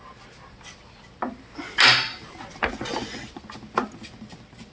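Hand-cranked boat winch being wound to tension a kite line on a wooden test board: a loud knock about two seconds in, then a run of fainter clicks and knocks.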